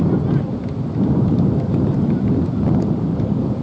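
Wind buffeting the camera microphone, a low rumble that swells and eases.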